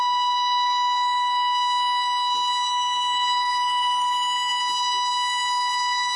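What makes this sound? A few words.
train horn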